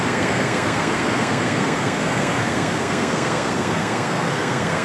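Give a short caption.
Fast, foaming white water of a waterfall and its channel rushing, a steady, unbroken noise.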